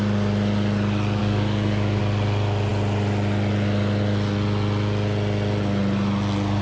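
Briggs & Stratton 675 EXi single-cylinder engine on a walk-behind gas lawn mower running steadily at a constant speed.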